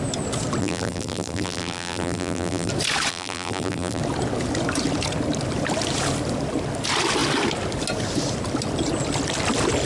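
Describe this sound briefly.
Open, unfrozen creek running steadily, with water being scooped into a camping pot.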